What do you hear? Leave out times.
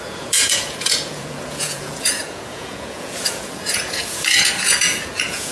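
Stainless-steel kitchenware clinking: a hand-held metal lemon squeezer and a spoon knocking against steel bowls and a plate.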